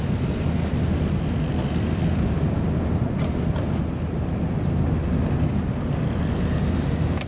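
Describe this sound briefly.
Hydraulic excavator's diesel engine running steadily with a low drone.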